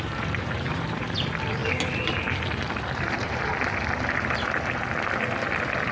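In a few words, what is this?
simmering pot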